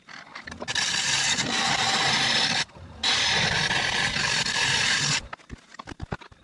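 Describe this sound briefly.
Turning tool cutting the face of a spinning wooden bowl blank on a wood lathe, a steady scraping hiss in passes.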